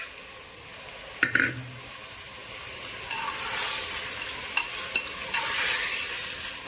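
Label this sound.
frying food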